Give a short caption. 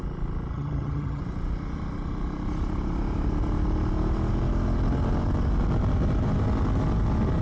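2024 Husqvarna Svartpilen 401's 399 cc single-cylinder engine running steadily under wind rush on the microphone.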